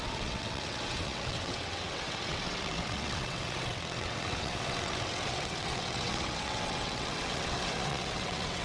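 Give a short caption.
John Deere 5050D tractor's three-cylinder diesel engine running under heavy load, pulling a trolley heaped with earth through soft soil.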